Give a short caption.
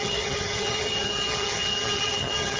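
Voroly 12 V handheld car vacuum cleaner running with its brush nozzle on a rubber floor mat: a steady motor whine over the rush of air.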